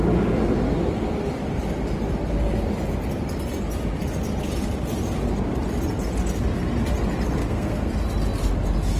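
Steady rumble of city traffic, with a few short clicks and rustles in the later part.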